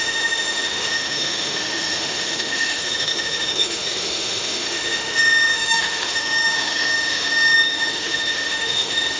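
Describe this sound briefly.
The milling spindle of a Kongsberg cutting table whines at a steady high pitch as it cuts a groove into a thick plastic core board.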